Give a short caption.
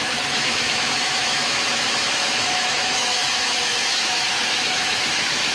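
Industrial band sawmill running, its blade cutting lengthwise through a teak log with a loud, steady mechanical noise.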